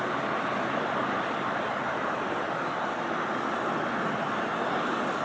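Four-engined Airbus A380 airliner's Rolls-Royce Trent 900 jet engines passing overhead: a steady, even rushing jet noise with no change in level.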